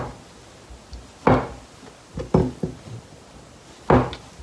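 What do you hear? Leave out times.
Plastic film crackling as it is peeled off a tofu tray.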